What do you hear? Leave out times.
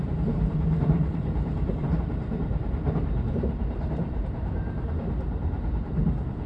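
Railcar running along the track, heard from inside the front cab: a steady low rumble of wheels and running gear.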